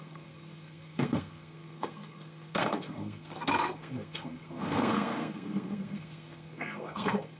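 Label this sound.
kitchen clatter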